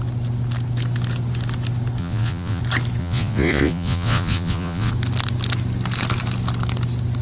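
Thin clear plastic toy bag crinkling in the hands and being torn open, with a loud rip a little under three and a half seconds in and a quick run of sharper crackling tears about two and a half seconds later. A steady low hum runs underneath.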